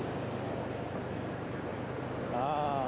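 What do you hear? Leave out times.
Steady rush of road traffic and wind heard while riding along a city road, with a low engine hum underneath.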